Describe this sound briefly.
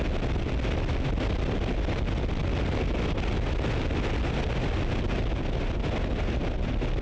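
Heavy wind buffeting on the microphone of a car-mounted camera, over the low rumble of the car's engine at track speed.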